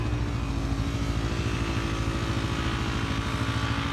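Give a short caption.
A vehicle engine running steadily with a regular pulsing beat.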